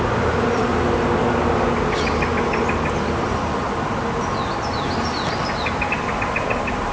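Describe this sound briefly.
Garden ambience.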